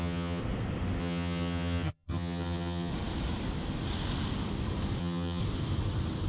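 City street traffic noise: cars driving past a signalled intersection, a steady low rumble, broken by a split-second dropout about two seconds in.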